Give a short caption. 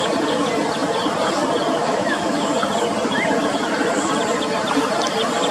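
Steady outdoor background ambience: indistinct distant voices, with a few faint short bird chirps and a thin insect buzz.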